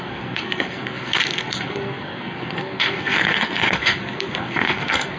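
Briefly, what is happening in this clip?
Clear plastic zip pouch crinkling and crackling as it is handled and unzipped by hand, in bursts of sharp rustles.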